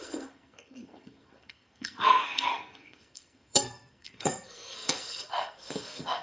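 Close-miked eating of spicy instant ramen: noodles slurped and chewed, with hard breaths from the chilli heat and a loud breathy burst about one and a half seconds in. A sharp clink of metal cutlery on the plate comes near three and a half seconds in.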